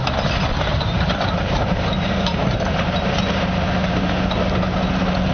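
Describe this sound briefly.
Diesel engines of heavy crawler excavators running steadily, with the rapid pounding of a hydraulic breaker hammer on rock at times.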